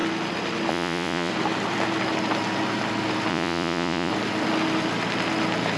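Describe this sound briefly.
Newly installed engine of a Chevrolet G-506 military truck running as the truck drives across gravel.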